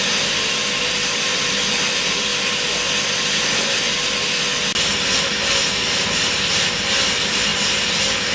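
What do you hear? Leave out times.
CNC machining centre milling a metal cavity with a small end mill: a steady spindle whine under a continuous hiss of cutting.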